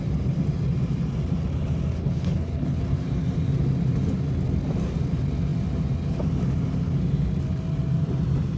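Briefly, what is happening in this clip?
A car driving along an unpaved dirt road, heard from inside the cabin: a steady low rumble of the engine and tyres on the rough surface.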